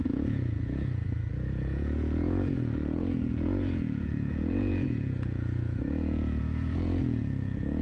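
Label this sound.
motorcycle engine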